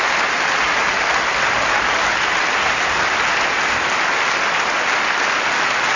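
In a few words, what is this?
audience applause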